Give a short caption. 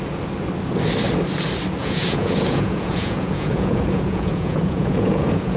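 Steady drone of a car cabin on the road, with the shiny rain suit's fabric rustling and crinkling in irregular bursts as the wearer moves against the seatbelt and seat.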